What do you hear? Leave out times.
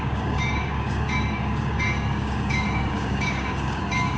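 GE 44-ton center-cab diesel-electric switcher running and rolling slowly along the track, its diesel drone growing steadily louder as it comes closer. A bell rings in regular strikes the whole time.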